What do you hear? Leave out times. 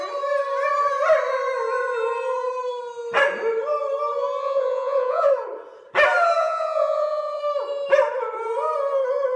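Brown-and-white spaniel howling.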